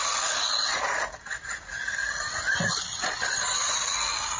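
Small electric RC truck's motor and drivetrain whining as it runs at speed over asphalt, a high squealing whine. It drops away for about half a second around one and a half seconds in, then picks up again.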